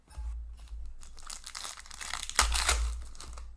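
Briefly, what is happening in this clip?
Hockey trading cards being handled and flipped through in the hands: dry rustling and flicking of card against card.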